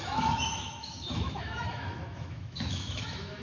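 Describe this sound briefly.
A basketball being dribbled and bounced on a wooden sports-hall floor during play, echoing in the large hall, amid players' and spectators' voices and calls.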